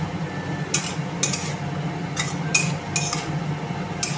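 Metal spatula scraping and knocking against a metal kadhai as chopped radish leaves are stirred, in irregular strokes about two a second, over a low steady hum.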